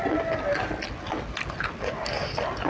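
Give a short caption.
Close-up eating sounds: a person chewing mouthfuls of rice and curry, with many short sharp smacking clicks of the mouth.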